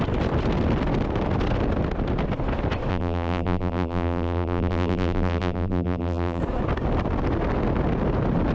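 Steady wind buffeting the microphone on a Shotover jet boat under way, with the boat's engine running and water rushing beneath it.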